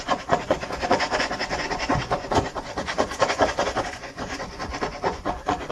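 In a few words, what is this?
scratching paper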